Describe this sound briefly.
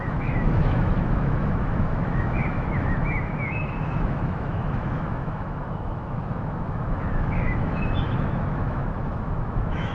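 Bird calls, a few brief cries scattered over a steady rushing background, in an ambience bed.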